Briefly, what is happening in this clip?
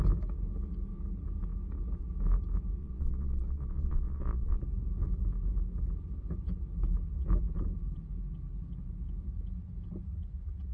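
Steady low rumble of a moving vehicle heard from inside, with scattered light knocks and clicks.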